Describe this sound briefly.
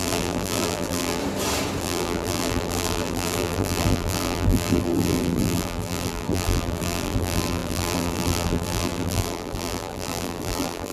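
Saygül Tarım raisin lifting and winnowing machine running.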